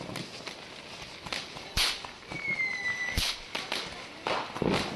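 Fireworks and firecrackers going off: scattered sharp cracks with two louder bangs about two and three and a half seconds in, a short whistle sliding slightly down just before the second, and a cluster of bangs near the end.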